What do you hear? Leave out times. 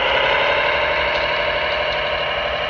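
Radio-controlled model tractors running.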